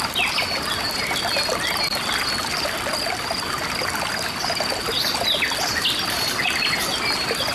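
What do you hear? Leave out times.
River water running over rocks in a steady rush.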